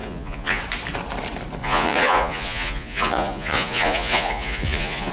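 Cardboard cosmetic boxes and packaging being handled and set down on a desk: scattered rustles, light taps and knocks.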